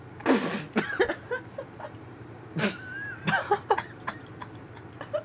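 A loud, high-pitched vocal squeal about half a second in, followed by several shorter squeaky cries, one with a drawn-out whistly glide.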